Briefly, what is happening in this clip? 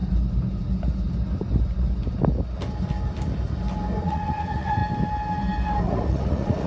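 Cable-hauled Great Orme tramcar running with a steady low rumble and occasional knocks.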